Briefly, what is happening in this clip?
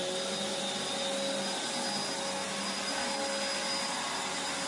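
Prolux X8 Elite backpack vacuum running with its EBK360 power nozzle on carpet. A steady motor whine over rushing air.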